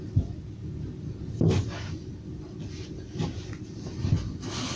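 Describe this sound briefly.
Planer blade held in a wooden holder rubbed back and forth on coarse abrasive paper, about 80 grit, laid flat.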